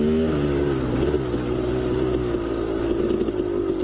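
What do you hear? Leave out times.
KTM 300 XC-W's single-cylinder two-stroke engine pulling a dirt bike along a trail, its pitch rising and falling over and over as the throttle is worked, with quick climbs in pitch several times. Some clatter rides along with it.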